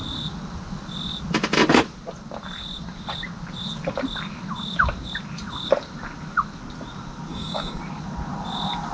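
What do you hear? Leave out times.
Crickets chirping in short repeated pulses.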